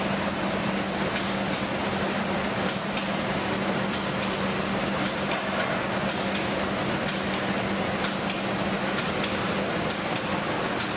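Automatic spray-painting line running: steady hiss of the spray guns over the conveyor with machinery noise, and a steady hum that stops about nine and a half seconds in.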